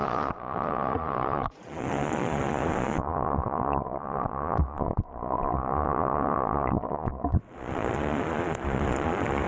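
Heavy tropical downpour with rainwater runoff rushing over a concrete path, heard right at the water's surface: a dense wash of rain and flowing water with many sharp splashes and drops. The tone dulls and clears abruptly several times.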